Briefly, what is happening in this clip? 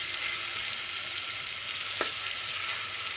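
Chopped onions sizzling in hot oil in a metal pot while being stirred with a spoon.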